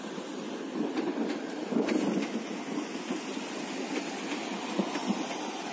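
Prameks commuter train passing close by, its wheels rumbling and clacking on the rails, with one louder clack a little over one and a half seconds in.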